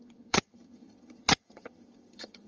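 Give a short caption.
Pneumatic brad nailer firing several sharp shots, some in quick pairs, as thin wooden divider strips are nailed into place, amid light clatter of wood pieces being handled. A steady low hum runs underneath.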